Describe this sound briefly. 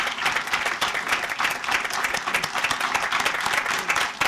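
A room full of people applauding, with many hands clapping at once in a dense, steady ovation.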